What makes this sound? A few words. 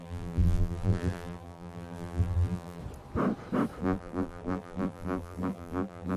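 bee smoker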